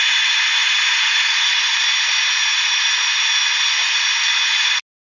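Monport 100W fiber laser engraving aluminium, a deep multi-pass engraving of gear teeth: a loud, steady high hiss with thin whining tones, cutting off abruptly about five seconds in.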